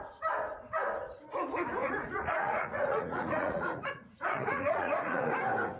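German Shepherd dog barking repeatedly. The barks come about three a second at first and then run together almost without a break.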